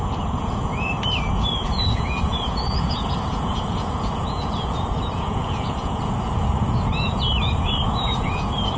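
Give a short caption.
Oriental magpie-robin singing.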